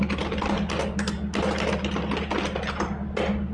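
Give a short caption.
Typing on a computer keyboard.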